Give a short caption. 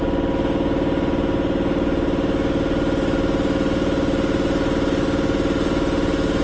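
Sandblasting in a blast cabinet: the small vacuum on the cabinet's dust exhaust runs with a steady whine under the hiss of air and abrasive from the blast gun.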